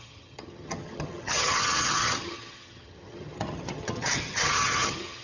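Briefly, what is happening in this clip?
Compact cordless impact driver with a three-quarter-inch socket hammering nuts down onto a safety-chain U-bolt loop, in short runs.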